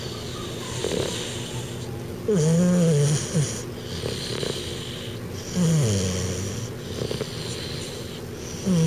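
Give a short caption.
12-week-old American Bulldog puppy snoring in his sleep.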